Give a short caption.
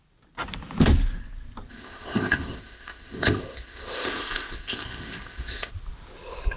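Knocks and clicks inside a vehicle cab as the side window is lowered and the door is handled.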